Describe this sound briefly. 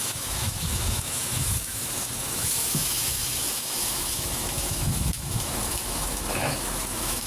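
Green peppers and tomato halves sizzling steadily on an electric sac griddle.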